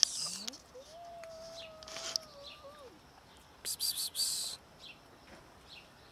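A cat meows once, a long drawn-out meow that rises at the start, holds a steady pitch for about two seconds and drops at the end. Short hissy noise bursts come just before the meow and again about a second after it.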